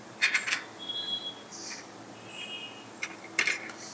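A metal spoon scraping and clinking against a small serving pan as fried rice is spooned out onto a plate, with a few short clicks and brief ringing clinks.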